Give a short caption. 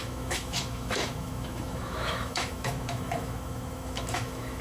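Irregular clicks, taps and light rattles of hands working inside the opened chassis of a CRT television, among its wiring and circuit board.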